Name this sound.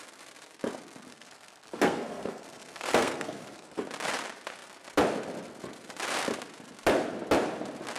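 fireworks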